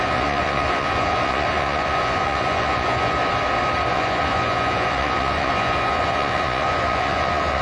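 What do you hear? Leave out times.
Lennox 90% gas furnace's draft inducer fan running steadily with a high whine during the ignition sequence.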